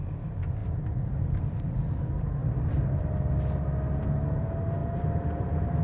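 Steady low tyre and road rumble heard inside the cabin of a small eco car rolling on Michelin Energy XM2+ tyres at about 45 km/h; the cabin is quiet. A faint, slightly rising whine joins about halfway.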